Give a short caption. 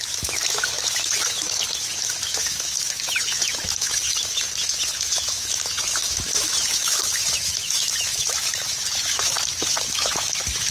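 A flock of ducklings peeping in a constant, dense, high-pitched chorus, with splashing from ducklings bathing in a tub of water.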